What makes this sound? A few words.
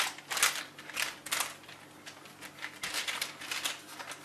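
paper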